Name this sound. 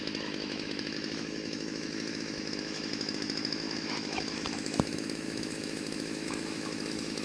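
chainsaw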